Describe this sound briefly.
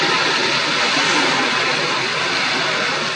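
Steady shoreline background: small waves lapping and wind, a continuous even noise with no distinct bird calls.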